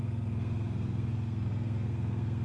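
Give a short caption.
2020 Harley-Davidson Forty-Eight's air-cooled 1200 cc V-twin running at a steady cruising speed through Khrome Werks slip-on mufflers, heard from the rider's seat.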